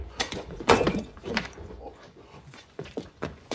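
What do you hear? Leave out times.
A flurry of thuds, knocks and clatters from a man scrambling through a room crowded with figurine-covered tables and pushing through curtains.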